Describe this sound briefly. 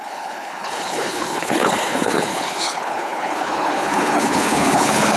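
Road traffic: a passing vehicle's tyre and engine noise building steadily louder.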